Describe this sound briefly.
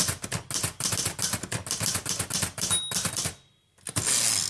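Typewriter keys struck in rapid runs of sharp clacks with short pauses between runs.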